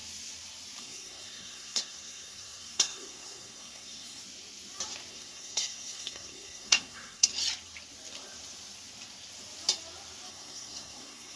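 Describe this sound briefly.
Panipuri puris deep-frying in hot oil in a steel kadai.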